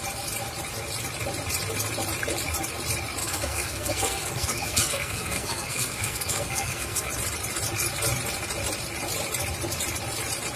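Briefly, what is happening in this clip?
Steady trickle and bubbling of aquarium water, with a faint constant hum.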